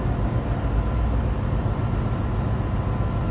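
Steady low rumble of a ship's deck background noise, with a faint steady hum running through it.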